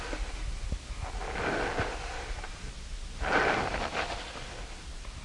Coming Hair: You can hear the typical crunch of tangled hair being combed out. You can hear the hairbrush gliding through the hair. It varies in tempo and rhythm to add realism to this sound. As she struggles with the knots it is slow but picks up tempo as her hair becomes less tangled. Recorded with the Zoom H6, Rode NTG in a recording studio. Great for any make-over montage or scene.
brush, haircut, vanity